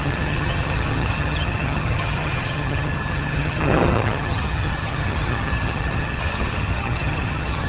Am Treptower Park, Berlin - factory premises between S-Bahn tracks
company for mobile cranes, factory premises between the S-Bahn tracks, yard ambience, sounds of work and workers. Sonic exploration of areas affected by the planned federal motorway A100, Berlin.
(SD702, Audio Technica BP4025)